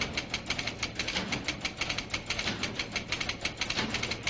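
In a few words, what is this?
ticking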